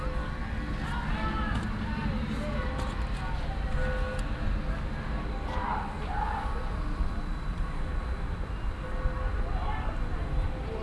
unna, bahnhofstraße, bells on noon
near the main station on a small place, rare traffic passing by, some car doors being closed, the church bells in the distance
soundmap nrw - social ambiences and topographic field recordings